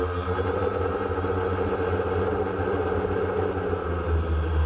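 DJI Phantom quadcopter's electric motors and propellers running in flight as a steady multi-tone whine, its pitch shifting a little as the drone manoeuvres, with a fluctuating low rumble of wind on the onboard microphone.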